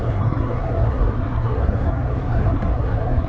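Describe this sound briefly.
SFO AirTrain automated people-mover car running along its elevated guideway, heard from inside the car.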